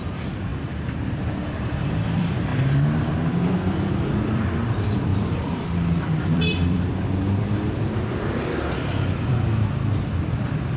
Soundscapes > Urban
A recording of me purchasing Batagor (Indonesian fried fish cakes) from a roadsite street cart vendor on a Wednesday afternoon around lunch rush. Some Indonesian speech can be heard, frying sounds can be heard, mostly overwhelmed by very loud vehicle traffic.